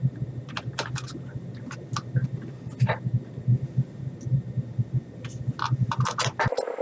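Scattered light clicks and taps of hands handling a 7 mm SSD in its plastic holder as it is slid into a laptop's drive bay, over a steady low hum that cuts off abruptly about six and a half seconds in.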